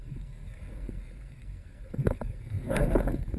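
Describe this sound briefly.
Muffled underwater water noise heard from inside a camera housing while the diver swims: a steady low rumble that swells now and then, with a few sharp clicks and knocks.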